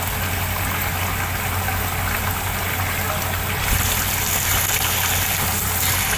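Chicken liver in an oily yogurt masala bubbling and sizzling in a steel pot over a gas burner as the masala fries. A steady low hum runs underneath, and the sizzling grows brighter and crackles more from about three and a half seconds in.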